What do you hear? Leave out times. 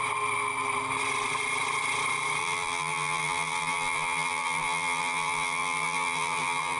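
Motorcycle engine running at steady part throttle through a long, continuous lean, mixed with wind and road noise at a camera mounted low by the footpeg.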